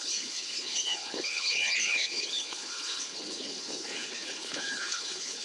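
High-pitched women's shouts and calls across an open football ground during play, with one shrill held tone about one and a half seconds in.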